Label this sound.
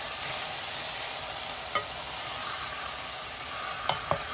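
frying food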